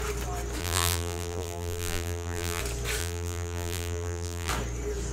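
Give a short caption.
A cardboard blaster box of baseball cards being handled and opened, with its foil packs set down: scattered sharp clicks, taps and crinkles, over a low steady hum.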